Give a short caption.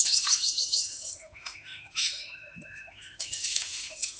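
Wet sand-cement clumps crumbled and squeezed by hand in a tub of water: gritty crunching, trickling and splashing in repeated bursts with short pauses. Some bursts carry a fine, rapid high crackle.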